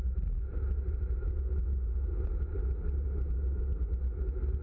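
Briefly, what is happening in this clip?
Steady wind rumble on a handlebar-mounted camera's microphone from the speed of a road-bike descent.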